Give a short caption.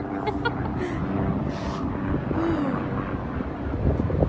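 Steady low wind rumble on the microphone out on the open deck of a cruise ship under way, with people talking nearby.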